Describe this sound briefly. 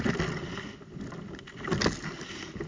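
Kayak hull and paddle breaking through thin skim ice.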